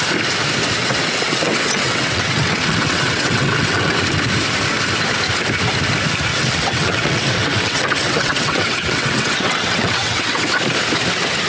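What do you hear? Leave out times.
Ox-drawn steel Martin Ditcher scraping steadily through the dirt, its disc and moldboard blade digging in along the ditch edge and throwing earth toward the centre of the road.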